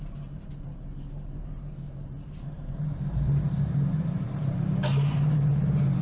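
Class 156 Super Sprinter's underfloor Cummins diesel engine heard from inside the carriage: a steady low drone that grows louder about three seconds in. A brief hiss about five seconds in.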